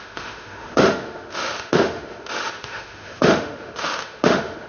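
Aerial fireworks shells bursting: four sharp bangs at uneven intervals of about one to one and a half seconds, each trailing off in an echo, with fainter pops in between.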